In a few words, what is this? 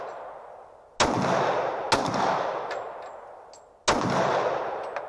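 pistol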